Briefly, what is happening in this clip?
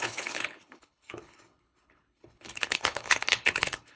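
A deck of tarot cards shuffled by hand.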